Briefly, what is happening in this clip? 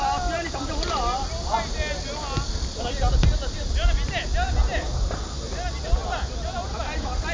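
Players shouting and calling to each other across a football pitch, several voices overlapping.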